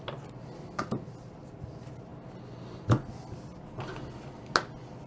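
Cards and game pieces being handled on a tabletop: about half a dozen light taps and clicks, the sharpest about four and a half seconds in.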